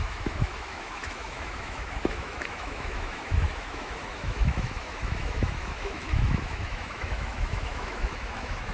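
Shallow stream running steadily over stones, with occasional low thumps.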